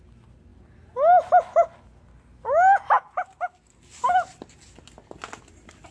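A run of loud, high-pitched, dog-like yelps: three short ones, then four, then one more, each rising and falling in pitch. Several light sharp knocks follow near the end.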